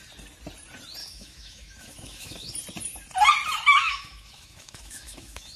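Young elephant giving a happy squeak: a short, high, rising squeak that peaks twice in quick succession about three seconds in.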